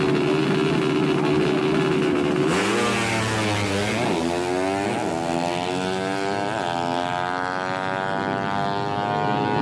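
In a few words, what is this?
motorcycle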